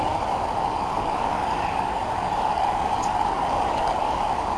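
Steady traffic noise from cars on the highway below: a continuous rush of tyres and engines with no breaks.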